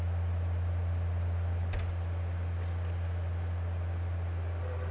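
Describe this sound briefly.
Skid steer loader's diesel engine running steadily with a low hum.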